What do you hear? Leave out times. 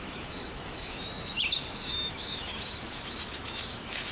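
Woodland ambience: an insect chirping in a steady, evenly pulsed rhythm at a high pitch.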